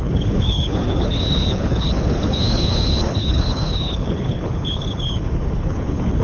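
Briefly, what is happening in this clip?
Wind buffeting the onboard camera of a model glider in flight, a dense rushing rumble.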